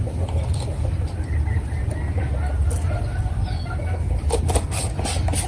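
Light clicks and taps of small spice jars and a spoon being handled over a wok, a few of them late on, over a steady low rumble. A hen clucks faintly in the background.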